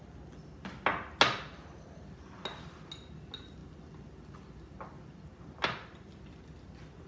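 Wooden chopsticks and ceramic bowls and plates clinking and knocking together as food is picked up: about eight short, sharp clicks, the loudest in a quick cluster near one and a half seconds in. A few carry a brief ringing ping.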